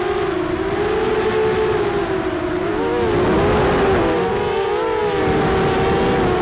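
Onboard sound of a Quadrysteria Mini Mamba V2 FPV racing quadcopter: its brushless motors and propellers whining at several close pitches that rise and fall against each other as the throttle changes, busiest about three seconds in as it banks through turns.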